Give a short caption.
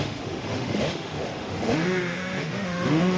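Several vintage motocross bikes racing, their engines revving up and down through the gears, with the pitches of different bikes overlapping.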